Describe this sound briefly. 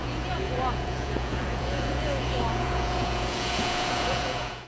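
Steady low hum of a large room's background noise, with faint distant voices over it.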